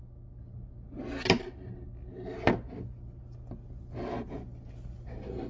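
A wooden push-pop toy being handled on a table: a few sharp knocks and clatters, the loudest a little under three seconds in.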